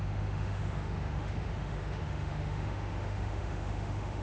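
Steady low drone of a passing passenger boat's engine, over an even haze of wind and water noise.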